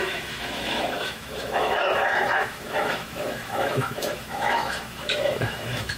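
A Rottweiler's faint breathing, soft uneven puffs of breath about a second apart.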